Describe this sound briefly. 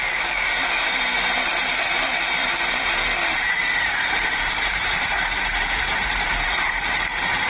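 Dirt late model race car's V8 engine heard from inside the cockpit, running loud over the roar of the car on the dirt track, its pitch rising and falling with throttle.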